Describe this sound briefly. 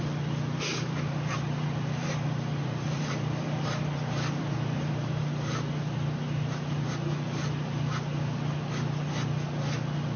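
Pencil scratching on paper in short sketching strokes.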